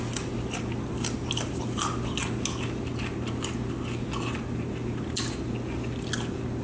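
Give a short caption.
A person chewing and biting chicken wings close to the microphone.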